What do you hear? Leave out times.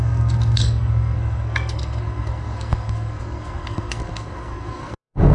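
Short clicks and scrapes of crossbow bolts and their tips being handled, over a steady low hum.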